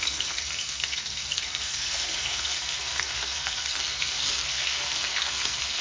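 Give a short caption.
Chicken pieces frying in hot oil in an aluminium wok.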